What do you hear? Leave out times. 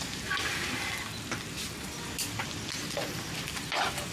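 Food sizzling in a frying pan.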